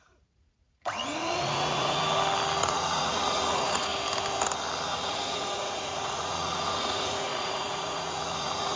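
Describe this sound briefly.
Electric hand mixer beating a thick cream.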